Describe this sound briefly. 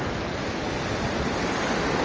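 Rough sea surf washing in steadily, with wind buffeting the microphone.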